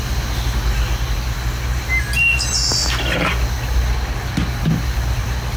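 Birds chirping over a steady low background rumble, with a few short knocks as a plastic saucer lid is put on a compost pot and the stirring stick is set down, about halfway through.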